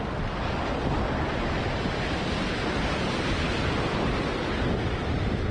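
Steady rush of ocean surf breaking and washing through shallow water, with wind buffeting the microphone.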